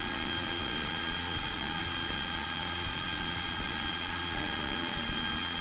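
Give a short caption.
Food processor motor running steadily at full speed with a high, even whine as it blends thick chickpea hummus paste.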